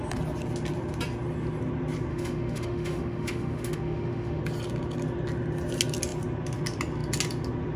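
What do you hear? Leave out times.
A small metal blade tool working against glass-bead vinyl wallpaper, making light scattered ticks and scrapes at irregular intervals. A steady low hum runs underneath.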